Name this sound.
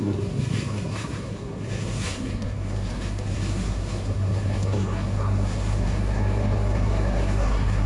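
vehicle engine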